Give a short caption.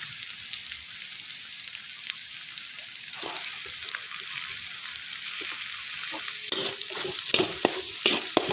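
Stir-frying in a wok: spice paste, egg, meatballs and freshly added cabbage and spring onion sizzling in hot oil.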